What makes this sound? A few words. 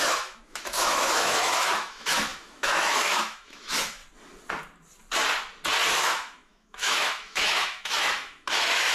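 trowel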